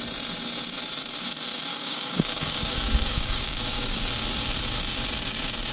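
Arc welder, most likely MIG, crackling and hissing steadily as exhaust piping is welded under a car; the arc cuts off near the end. A single knock is heard about two seconds in.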